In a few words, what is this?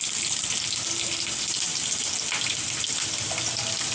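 frying onions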